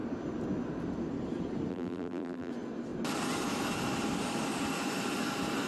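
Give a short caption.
Steady aircraft engine noise on an airfield.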